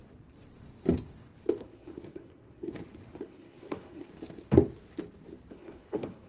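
Leather boots being pulled on by someone seated on a chair: scattered knocks, scuffs and shuffles, the loudest knock about four and a half seconds in.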